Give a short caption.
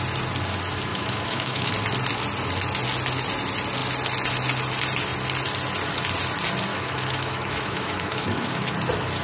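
Rice and garlic frying in a stainless steel wok: a steady sizzle full of fine crackles.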